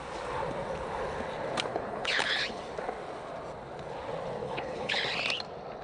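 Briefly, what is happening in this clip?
Skateboard wheels rolling on smooth concrete, a steady rumble.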